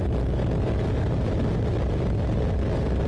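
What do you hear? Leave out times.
Cabin noise of an Embraer 170 on its takeoff roll: its GE CF34-8E turbofans at takeoff thrust give a loud, steady roar, mixed with the low rumble of the wheels on the runway.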